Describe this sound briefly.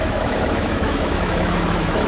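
Heavy truck's diesel engine idling steadily.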